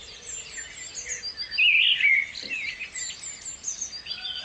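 Several small birds chirping and singing in quick, overlapping calls over a faint steady hiss, with the loudest run of calls about two seconds in.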